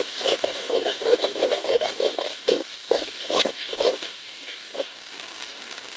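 Perforated steel spatula scraping and stirring tomatoes and onions frying in oil in a kadai, in quick repeated strokes. The stirring stops about four and a half seconds in, leaving a faint steady sizzle of the masala cooking.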